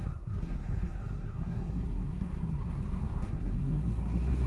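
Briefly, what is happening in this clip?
Motorbike engine running as the bike rides up a rough dirt track, its pitch rising and falling with the revs over a steady low rumble.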